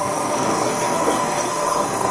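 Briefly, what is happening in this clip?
Compressed air hissing through a model Stuart S50 steam engine as it turns over on air for its first run, assembled without gaskets or gland packing.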